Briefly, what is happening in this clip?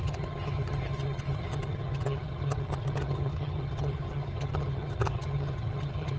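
Steady low background hum, with faint light clicks scattered through it from small screws and tools being handled on a smartphone's plastic midframe during disassembly.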